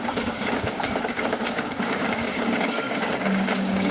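Gravel filter media pouring from a plastic bucket into a fibreglass water-filter vessel, a dense continuous rattle.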